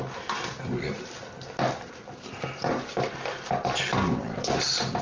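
Hands scooping and pressing raw minced beef in a stainless steel mixing bowl: soft handling noise with irregular knocks of hands and meat against the metal bowl, a sharp one about two seconds in.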